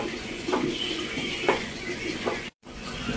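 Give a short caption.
Metal utensil clinking against a cooking pot as chicken in broth is stirred.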